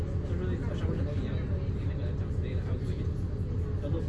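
Bus engine idling with a steady low drone, heard from inside the bus with faint passenger voices in the background.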